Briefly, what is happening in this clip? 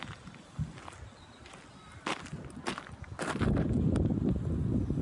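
Footsteps on a gravel path.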